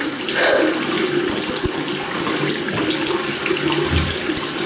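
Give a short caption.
Bath tap running steadily into the tub as hair is rinsed under it, a loud, even rush of water.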